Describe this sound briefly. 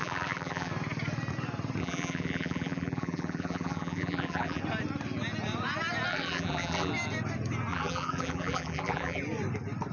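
Spectators' voices chattering over one another around a football pitch.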